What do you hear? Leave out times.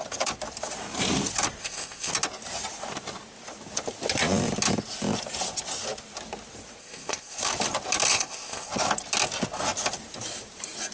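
Hands working cables and connectors at the back of a pulled-out car stereo head unit: irregular clicks, taps and rattles of plastic and metal.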